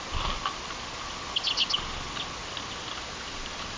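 Common redpolls calling: scattered short high chips, with a quick run of four or five louder chips about one and a half seconds in. A soft low thump comes about half a second in.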